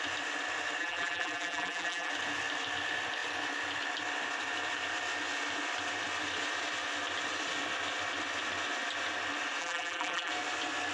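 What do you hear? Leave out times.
Metal meat grinder running steadily as its auger crushes crunchy rice cake and pushes the crumbs out through the cutting plate.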